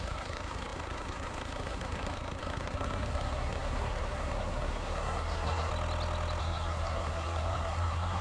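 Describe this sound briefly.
Tractor engine running steadily with a low pulsing beat.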